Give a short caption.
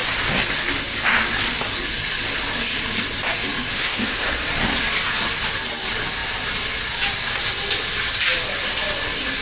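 A kitchen knife cutting tofu on a plastic plate, giving a string of short clicks and scrapes.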